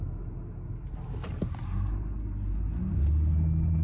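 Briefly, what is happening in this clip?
Car engine and road rumble heard from inside the moving vehicle as it is driven.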